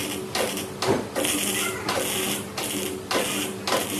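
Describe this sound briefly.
Wire-feed (MIG) welder stitch-welding steel on a car's A-pillar.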